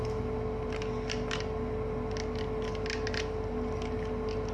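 Light plastic clicks and taps as hands handle a plastic lollipop toy, a sharp pair about a second in and a few more around three seconds, over a steady faint hum.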